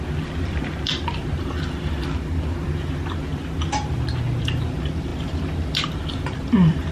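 A person chewing food from a seafood boil, close to the microphone, with scattered wet mouth clicks over a steady low hum. Near the end comes a brief, low, falling vocal sound.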